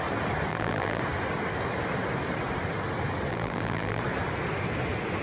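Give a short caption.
Muddy flash-flood water rushing steadily, a continuous noise of fast-moving water.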